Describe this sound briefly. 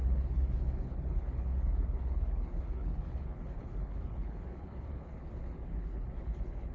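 A car driving on a paved mountain road, heard from inside: a steady low engine and tyre rumble.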